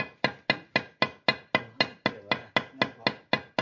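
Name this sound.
cleaver chopping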